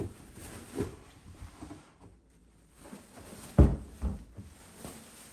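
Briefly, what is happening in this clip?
Plastic bag crinkling and a cardboard box scraping as a bagged toaster oven is pulled out of its shipping box.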